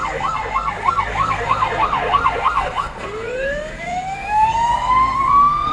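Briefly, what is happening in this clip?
Siren of an unmarked police car on an emergency run.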